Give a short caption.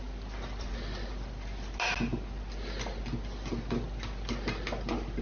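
Cutlery and a plate clinking and knocking on a kitchen counter.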